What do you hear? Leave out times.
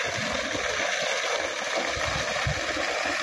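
Water from a new tubewell gushing out at full pressure in a steady rush, with irregular low thumps underneath.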